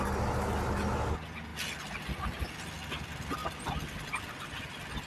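Truck engine running, heard from inside the cab as a steady low hum. About one and a half seconds in it drops abruptly to a quieter low rumble with scattered clicks and rattles.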